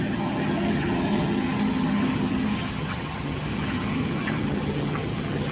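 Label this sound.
vehicle engine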